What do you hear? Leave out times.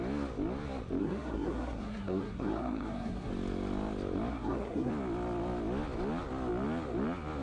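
2019 Honda CRF250RX dirt bike's 250 cc single-cylinder four-stroke engine ridden hard off-road, its revs rising and falling over and over with throttle and gear changes.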